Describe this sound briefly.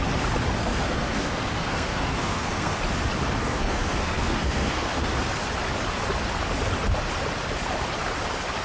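Heavy rain falling steadily, with thunder rumbling several times.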